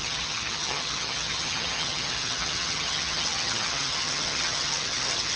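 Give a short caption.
Steady rush and splash of water falling in a large stone fountain.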